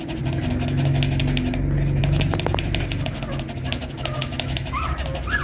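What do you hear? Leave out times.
Newborn puppies whimpering and squeaking again and again in short, thin, high cries as they nurse, over the mother dog's fast panting.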